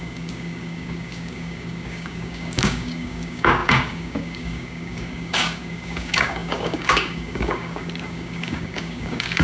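Scattered clicks and knocks of hands handling slime and small plastic tubs on a wooden tabletop, the loudest pair about two and a half to three and a half seconds in.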